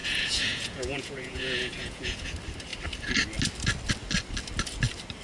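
A quick, irregular run of clicks and light knocks about halfway through, from a mud-clogged fat bike's parts being handled during a trailside repair of a chain that keeps dropping off. A faint voice murmurs before it.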